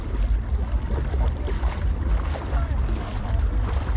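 Wind buffeting the microphone with an uneven low rumble, over water sloshing and splashing around people wading through shallow sea, with faint voices in the background.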